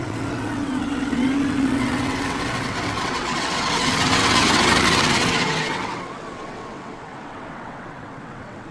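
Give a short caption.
Bus engines running and pulling away, their pitch rising and falling through the gears.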